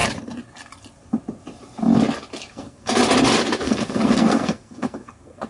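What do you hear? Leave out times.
Paper wrapper of a fast-food chicken wrap crinkling and rustling as it is handled and peeled open, in several uneven bursts.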